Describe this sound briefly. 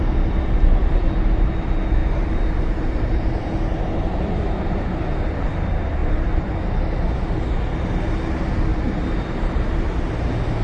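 Twin-engine jet airliner's engines at takeoff thrust: a loud, deep roar during the takeoff run that gradually fades as the jet lifts off and climbs away. Road traffic noise sits underneath.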